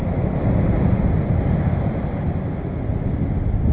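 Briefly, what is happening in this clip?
Sea surf breaking and washing over coastal rocks, with wind buffeting the microphone.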